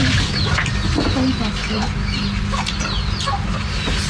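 A chicken clucking: a few short clucks around the start and a couple more about a second in, over a steady low hum.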